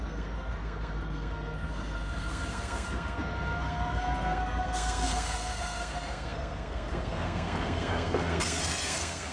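Union Pacific diesel freight locomotive running past close by, pulling loaded hopper cars, its engine rumbling under a thin squeal of steel wheels on the rail. The sound grows brighter and louder about halfway through and again near the end as the locomotive draws alongside.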